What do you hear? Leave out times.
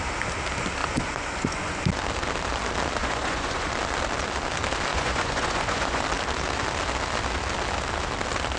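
Steady heavy rain falling on an open grass training pitch.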